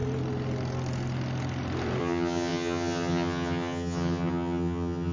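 Propeller aircraft engine drone over a steady low engine hum, its pitch rising and then falling as the plane passes, loudest and roughest in the middle.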